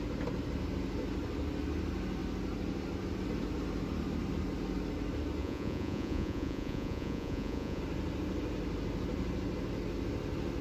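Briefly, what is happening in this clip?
Fishing boat's engine running steadily at a constant speed, a low hum of several steady tones.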